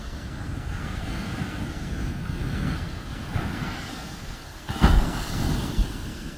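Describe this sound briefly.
Small ocean waves breaking on a sandy beach, the surf swelling and washing up the shore.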